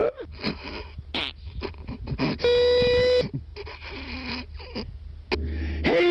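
A man's voice making long, steady held wailing notes, broken by wavering vocal sounds, laughter and short breathy gasps.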